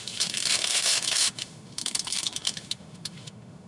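Paper sandwich wrapper crinkling and rustling as it is handled, dense for the first second and a half, then scattered crackles.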